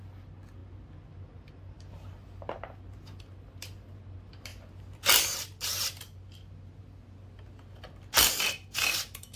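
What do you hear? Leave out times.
Metal tools and small engine parts clinking and knocking against each other and the bench while the engine is taken apart. There is a dozen or so sharp knocks and ringing clinks.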